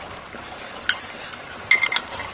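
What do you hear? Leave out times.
Someone eating cooked snails: a few short clicks and crunches over a quiet background.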